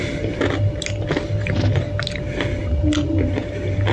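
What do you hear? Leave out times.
Chewing a bite of a Reese's peanut butter cup with pretzel pieces inside, with irregular sharp crunches as the pretzel bits break between the teeth. A faint steady hum runs underneath.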